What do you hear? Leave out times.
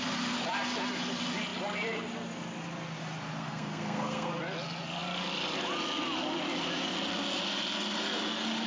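Engines of two street cars, a Corvette and a Camaro, pulling away from a standing start and running side by side, a steady engine drone.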